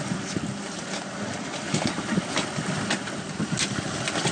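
Outboard motor idling steadily under the hiss of wind and water, with a few sharp knocks and slaps as a sailfish is wrestled onto the fiberglass deck.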